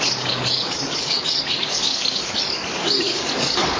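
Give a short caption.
Birds chirping busily and continuously in rapid high calls, with scattered scrapes and clinks of hand tools.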